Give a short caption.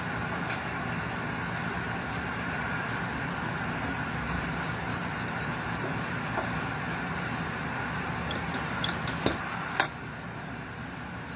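Steady mechanical hum and hiss at an even level throughout.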